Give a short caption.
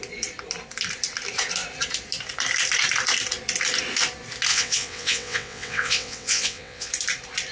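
Crinkling and rustling of plastic wrapping with scattered small clicks as a power cable is handled and unwrapped.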